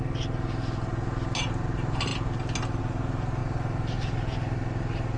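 Portable generator running steadily with an even low hum. A few faint metallic ticks come about a second and a half to three seconds in.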